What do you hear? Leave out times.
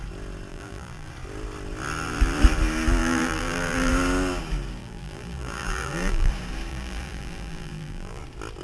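Husqvarna TC 250 four-stroke single-cylinder motocross engine heard from onboard, revving up and dropping back again and again as the rider accelerates, shifts and rolls off through the track, over a steady rush of wind.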